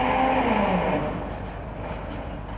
Rijeka, Croatia - The Art Of Noise
2013 - The infinite variety of noises is infinite
31 December 2013, ~16:00